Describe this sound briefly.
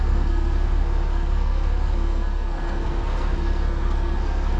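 Autocar semi truck's diesel engine idling steadily, a low rumble with a steady whine above it, while the lowboy trailer's hydraulic tail ramps are being raised.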